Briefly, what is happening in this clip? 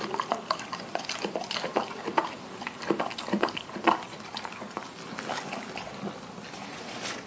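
Golden retriever chewing napa cabbage leaves.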